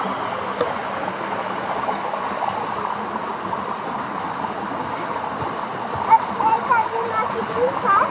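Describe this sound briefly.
Water running steadily down a concrete channel and over its low step drops, a constant rushing flow.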